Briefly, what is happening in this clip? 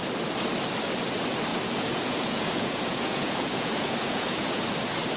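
Steady rushing of whitewater in a creek rapid, the river running at about 1820 cfs.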